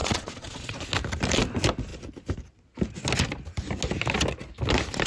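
Folded paper instruction leaflet rustling and crinkling as it is unfolded and handled, in irregular crackles with a short pause about two and a half seconds in.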